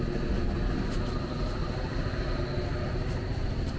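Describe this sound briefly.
Outdoor ambience in woodland.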